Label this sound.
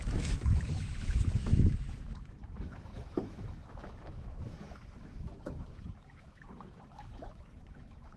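wind and water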